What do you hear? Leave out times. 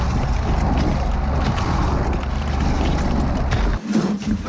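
Ski-Doo Skandic 900 ACE snowmobile's three-cylinder four-stroke engine running steadily at speed, with track and snow noise, heard from a microphone mounted on the machine.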